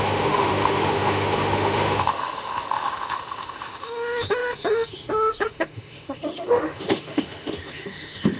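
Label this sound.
chicken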